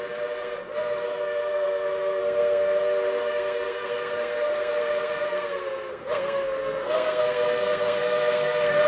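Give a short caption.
Narrow-gauge steam locomotive chime whistle blowing a series of long and short blasts, several tones sounding together.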